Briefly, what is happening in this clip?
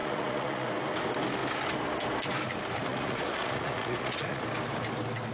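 Cockpit noise of a Bombardier Challenger 300 business jet on its landing roll: a loud, steady rumble of the wheels on the runway and the twin turbofans.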